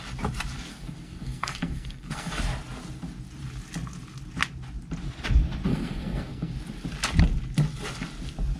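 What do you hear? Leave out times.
Hands digging and scooping damp worm-bin bedding of castings and shredded paper into a mesh sifting pan: irregular rustles and soft thuds with each handful.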